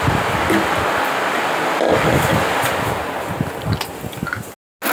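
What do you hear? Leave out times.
Thick liquid shower-gel mixture being stirred in a large bowl with a wooden stick: a steady wet swishing and sloshing with small irregular clicks.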